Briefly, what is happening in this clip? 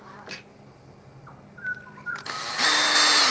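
Cordless drill boring holes through the wooden arms of a frame saw.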